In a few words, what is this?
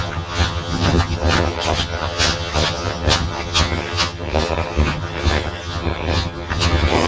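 footsteps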